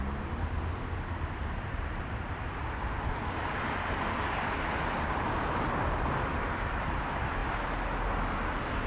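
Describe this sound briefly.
Road traffic: several cars pass one after another, their tyre and engine noise swelling and fading, over a steady low rumble of wind on the microphone.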